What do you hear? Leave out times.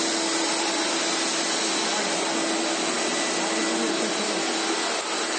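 Walk-behind auto scrubber dryer running, its suction motor and scrub brush giving a loud, steady rushing whine as it scrubs and dries a wet stone floor.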